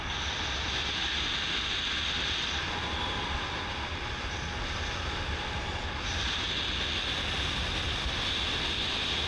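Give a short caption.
Wind rushing over the camera microphone from the airflow of a paraglider in flight.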